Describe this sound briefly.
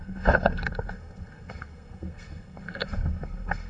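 Footsteps on gravel and clattering gear as a player moves with an airsoft rifle, over a low rumble of movement on the camera microphone.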